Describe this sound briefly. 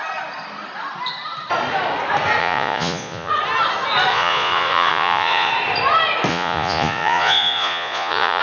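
Volleyball rally in a gymnasium: sharp slaps of hands and arms on the ball, with players calling and spectators' voices echoing in the hall.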